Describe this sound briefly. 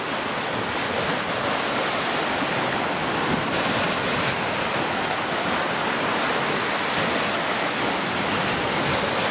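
Small ocean waves breaking and washing up a sandy shore: a continuous rush of surf with gentle swells.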